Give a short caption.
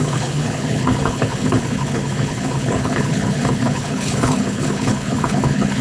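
Electric meat grinder running steadily, its auger crushing candy-coated chocolates into paste, with scattered cracks and crunches from the candy shells over the motor's hum.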